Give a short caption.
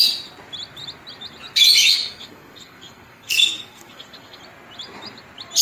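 Baby chicks peeping.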